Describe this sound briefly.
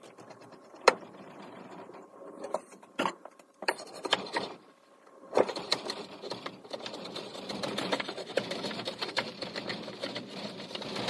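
A hand tool worked along the edge of a wooden board.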